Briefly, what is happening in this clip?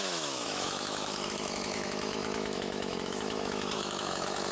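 ZimAni 450 two-stroke chainsaw delimbing a felled dead spruce.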